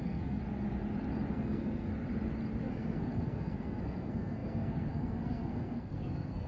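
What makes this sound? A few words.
jet airliner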